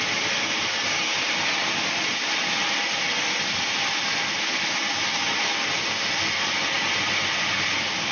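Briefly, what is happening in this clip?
Sawmill band saw running steadily, the blade whirring and hissing as logs are fed through it on the carriage, with slight swells in loudness as the cut goes on.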